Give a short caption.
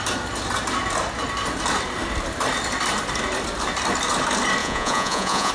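Busy market-stall ambience: a steady low hum with frequent short clicks and clatter throughout.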